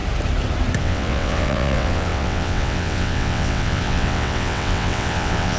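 Road traffic driving through a flooded street: a steady hiss of tyres spraying through standing water, with the low running of a bus and car engines. There is a single sharp click about half a second in.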